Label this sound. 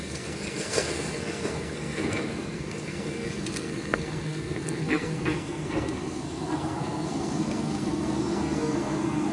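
excavator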